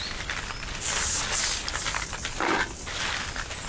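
Bean plants and pods rustling and crackling as they are handled and picked by hand, with one louder crackle near the three-second mark.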